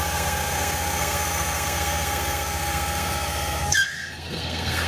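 Mitsubishi 16 mm four-flute end mill, driven by a live-tool head, side-milling 4140 steel: a steady machining whine with a low hum under it. About four seconds in there is a short squeal, then a brief dip before the cut sound resumes.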